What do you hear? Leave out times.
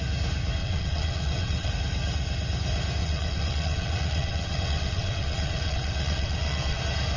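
Loud techno played over a festival sound system, in a stretch without a kick drum: a fast-pulsing bass rumble under a steady bright hiss.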